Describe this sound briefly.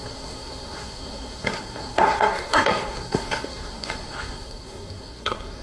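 A wooden spoon scraping and tapping inside an earthenware ttukbaegi pot of cooked rice, in scattered short scrapes and clicks.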